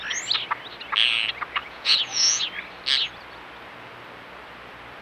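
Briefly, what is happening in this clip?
Spotless starling singing.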